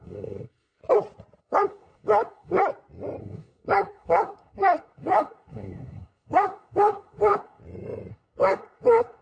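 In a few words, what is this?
dog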